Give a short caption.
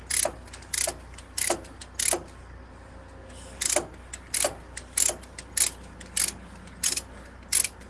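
Ratchet chain load binder being worked by hand to tighten a chain.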